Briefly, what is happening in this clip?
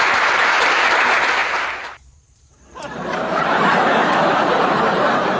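Applause.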